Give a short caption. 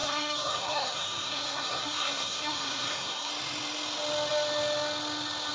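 CNC router spindle running steadily as its carving bit routs a relief pattern into a wooden door panel.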